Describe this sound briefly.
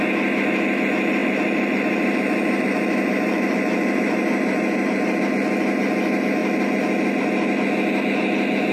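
Diesel engine sounds from the onboard speaker of a Lionel O scale SD60M model locomotive, running steadily with a hum of many pitched tones.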